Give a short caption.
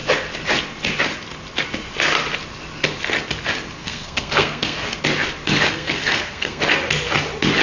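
Gloved hands kneading and pressing a large ball of kkwabaegi yeast dough flat on an aluminium tray: quick, irregular squishing, slapping and rubbing, with the crinkle of disposable gloves.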